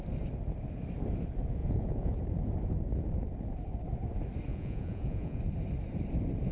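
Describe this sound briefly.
Airflow buffeting a GoPro's microphone as a paraglider flies: a loud, steady, low wind rumble with small rises and falls.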